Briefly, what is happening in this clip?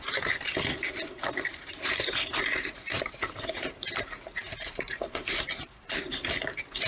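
Paper rustling and crinkling in the hands as a paper lantern is pressed and glued together.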